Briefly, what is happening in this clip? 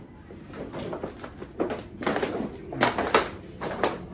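Irregular knocks, bangs and clatters of wooden boards and corrugated metal being shifted and struck.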